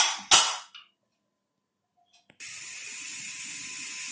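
Two sharp metal clanks as the aluminium pressure cooker's lid is locked shut by its handle. After a short silence, steady hissing starts as steam escapes at the vent under the whistle weight and slowly grows louder as pressure builds toward the whistle.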